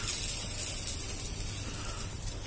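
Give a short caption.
Food sizzling in a frying pan.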